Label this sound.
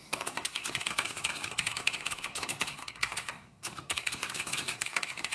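keyboard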